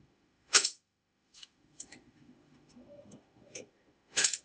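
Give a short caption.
Irregular sharp clicks and snaps of needle nose pliers compressing the snap-in standoffs that hold a battery charger's circuit board.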